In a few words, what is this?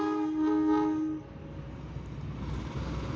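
train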